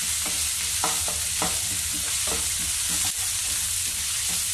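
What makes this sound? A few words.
frying food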